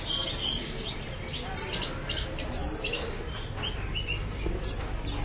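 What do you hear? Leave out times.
Young Horsfield's bush lark (branjangan, parva race) singing.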